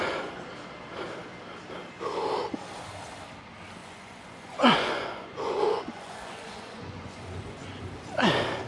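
A weightlifter's hard, forceful breathing while straining through heavy hack squat reps on a set taken to failure: three sharp exhales about four seconds apart, each followed a moment later by a shorter breath.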